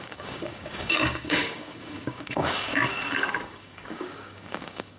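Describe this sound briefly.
Serving spoon and cooking pot clinking and knocking against ceramic plates as rice is dished out and the pot is turned out onto a plate.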